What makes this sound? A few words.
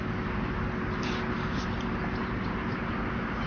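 background rumble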